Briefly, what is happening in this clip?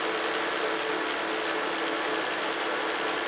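Tractor engine running steadily under way at road speed, heard from on board, the pitch and level holding even throughout.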